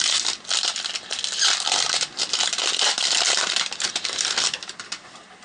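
Foil trading-card pack crinkling and tearing as it is ripped open by hand, in irregular bursts of crackling that die away about five seconds in.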